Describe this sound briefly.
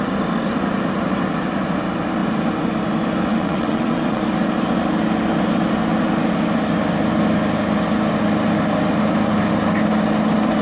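Scania R580's V8 diesel running as the heavily loaded truck comes downhill, a steady drone that grows slowly louder as it draws nearer.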